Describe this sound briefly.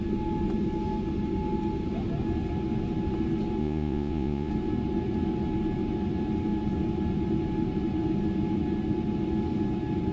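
Steady cabin rumble inside a Boeing 787-10 taxiing after landing, its engines at idle, with a thin high whine held on one pitch.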